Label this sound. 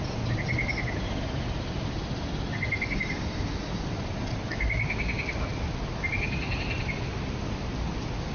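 animal call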